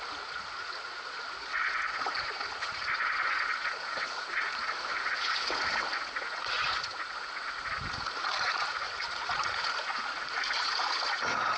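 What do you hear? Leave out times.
Forest stream running over stones.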